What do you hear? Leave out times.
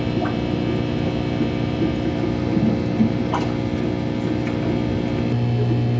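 Steady electrical hum of aquarium equipment, an air pump or filter, with a strong low tone and several higher steady tones.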